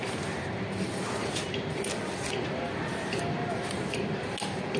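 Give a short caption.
Wide-tooth plastic comb drawn through long straight hair and hands handling the hair.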